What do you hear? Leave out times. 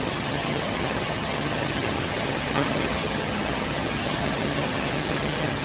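Water rushing and churning through a dam outlet: a steady, even rush of noise.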